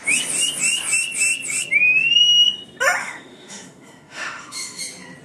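A parrot whistling. It gives a quick run of short whistled notes, then one longer rising whistle, then a sharp falling call about two and a half seconds in, with fainter calls after.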